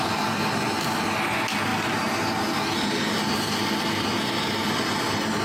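Bernzomatic trigger-start torch burning with a steady hiss while its flame heats a copper pipe coupling for soldering. A single short click comes about one and a half seconds in.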